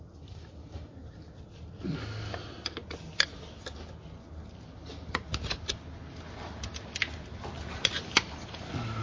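Irregular light metallic clicks and scrapes of a screwdriver tip working against the clutch hydraulic line's snap-in fitting at the slave cylinder, prying and pushing the release collar in.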